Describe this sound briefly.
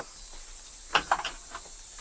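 Crinkling of a clear plastic zip bag being handled, after a few sharp clicks and taps from handling a jig lure on a plastic tackle box. A steady, high-pitched insect chirring runs underneath.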